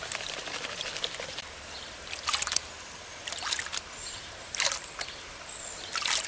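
Water sloshing and pouring off a plastic gold pan with riffles as it is shaken and tilted, washing gravel over the riffles. The water comes in several surges, about one every second, over a steady wash of water noise.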